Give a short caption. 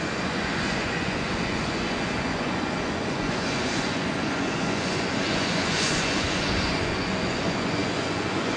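Airbus A330-300 jet airliner under tow by a pushback tug: a steady jet whine and rush.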